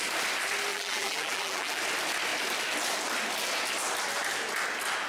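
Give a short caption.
Audience applauding.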